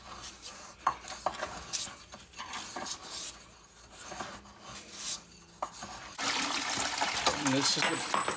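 Metal tool scraping and clinking as scale sediment is dug out of an electric water heater's heating-element opening. About six seconds in, water starts rushing out of the opening into a plastic bucket, flushing the sediment out.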